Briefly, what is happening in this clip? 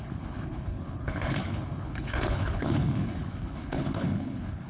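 Fireworks display.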